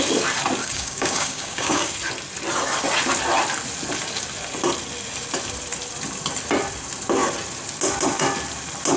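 Spatula stirring and scraping fried baby potatoes through a thick masala in a nonstick kadhai, over a faint sizzle. Near the end come a quick run of sharp taps of the spatula against the pan.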